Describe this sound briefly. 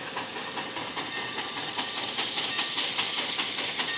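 Mikado steam locomotive working along the track: a steady hiss of steam with a fast, even pulse from the engine and wheels.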